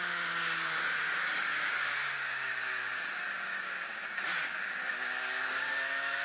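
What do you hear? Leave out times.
Motorcycle engine heard from on board with heavy wind rush.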